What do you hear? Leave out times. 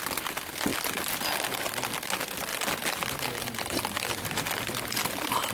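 Steady crackle of many small irregular ticks on nylon tent fabric, close to the microphone.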